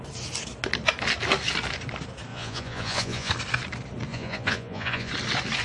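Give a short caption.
Paper and thin card of an iPhone 5c box's manual pack being handled: soft, irregular rustling and crinkling with light taps throughout.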